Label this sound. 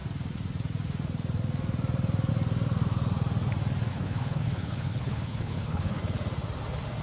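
rain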